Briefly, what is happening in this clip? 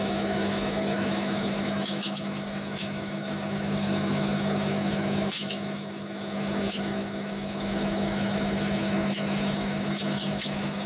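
High-voltage arc from a ZVS-driven flyback transformer burning onto a CRT's glass.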